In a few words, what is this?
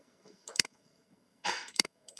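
cough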